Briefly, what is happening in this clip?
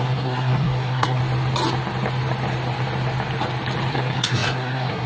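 Spatula stirring and scraping in a wok of boiling egg sauce for fish.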